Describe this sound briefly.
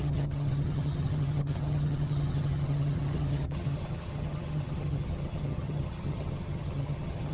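Car engine idling, heard from inside the cabin as a steady low hum.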